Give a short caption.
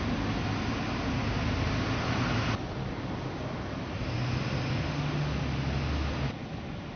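Steady background traffic and car noise with indistinct voices, shifting abruptly in level and character several times.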